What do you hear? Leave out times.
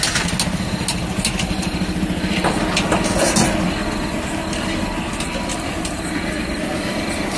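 Clinks and knocks of a steel spatula and utensils against a wok.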